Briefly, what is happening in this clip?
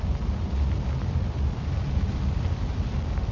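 Steady low rumbling drone, with its energy deep in the bass and no distinct events.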